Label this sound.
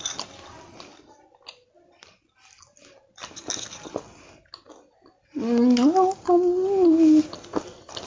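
candy wrapper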